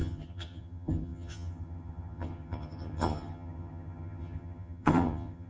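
Handling of metal tooling on a steel bench: a drill chuck being loosened with a chuck key and a tap dropped into an aluminium bit stand, heard as four sharp metal clinks and knocks, the loudest about five seconds in, one with a brief ring.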